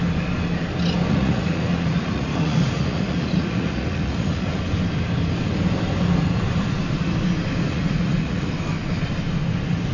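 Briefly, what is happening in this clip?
CSX intermodal freight train's cars rolling past: the steady rumble of trailer flatcars and double-stack well cars on the rails.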